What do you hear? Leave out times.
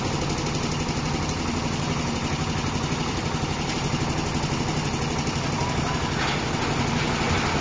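Engine-driven site concrete mixer, with the material hoist's machinery beside it, running continuously at a steady pace during slab concreting: a loud unbroken mechanical drone with a low hum.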